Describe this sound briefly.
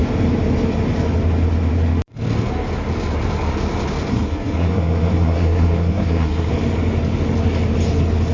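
Steady low drone and rumble of a moving road vehicle heard from inside its cabin: engine and road noise.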